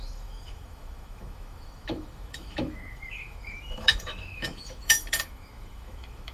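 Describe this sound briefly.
Scattered metallic clinks and clicks of small steel spacers, bolts and needle-nose pliers being handled.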